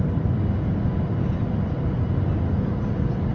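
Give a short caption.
Steady cabin noise of a Boeing 737-700 on final approach, heard from a window seat over the wing: a low, even rumble of its CFM56-7B engines and rushing airflow, with a thin steady tone running through it.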